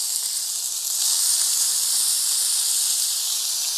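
Beef steak sizzling in a hot cast-iron pan as a steady hiss. About a second in the sizzle grows louder as butter goes into the pan.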